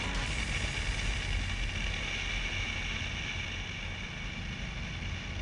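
Ducati Multistrada 1200 S's L-twin engine running steadily under way, with wind noise, heard on board the moving motorcycle.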